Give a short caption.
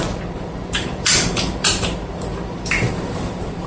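Close-up eating sounds: wet mouth smacks and clicks from chewing slimy ogbono soup and semolina eaten by hand, and from licking the fingers.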